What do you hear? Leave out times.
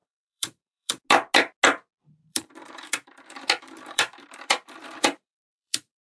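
Small magnetic balls clicking sharply as blocks and strands of them snap onto a structure built of the same balls, with a light rattling clatter between the clicks.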